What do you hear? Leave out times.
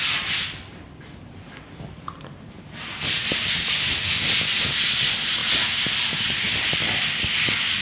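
A wall being sanded.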